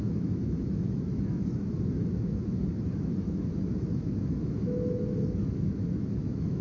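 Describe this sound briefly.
Steady low cabin drone inside an Embraer ERJ-190SR in flight: its GE CF34-10E turbofan engines and the airflow over the fuselage, heard from a seat beside the wing, with most of the sound deep and even.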